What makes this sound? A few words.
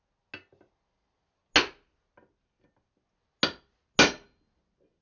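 hammer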